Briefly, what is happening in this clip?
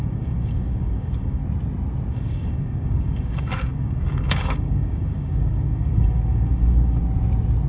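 Low, steady rumble of a car's engine and tyres heard from inside the cabin as it drives slowly.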